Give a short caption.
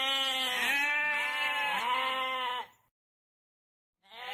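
Goat bleating over and over: quavering, wavering calls, some short and some drawn out, in groups separated by brief pauses.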